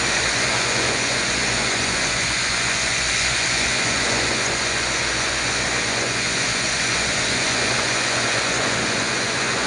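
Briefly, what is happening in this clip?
A radio-controlled aircraft's motor and propeller running steadily, heard from its onboard camera with wind rushing over the microphone.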